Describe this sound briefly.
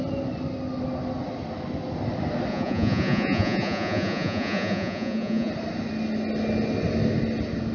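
Airbus A320-family airliner's jet engines on a takeoff roll.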